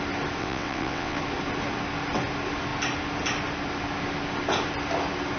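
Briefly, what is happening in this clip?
March riflescope being struck repeatedly on an iron stand in a shock-resistance test.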